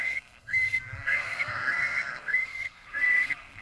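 A shepherd whistling for his flock with a series of short, slightly rising whistles, while sheep (ewes and lambs) bleat in answer.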